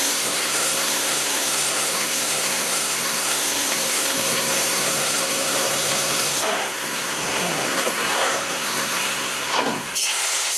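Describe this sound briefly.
Hwacheon M3-5AX 5-axis CNC machining center milling metal.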